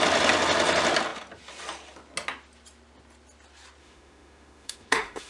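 Electric Singer sewing machine stitching at speed, its rapid needle rattle stopping about a second in. Near the end come a few short sharp clicks as the thread is snipped with scissors.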